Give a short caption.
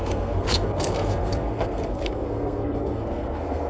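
Steady low outdoor rumble.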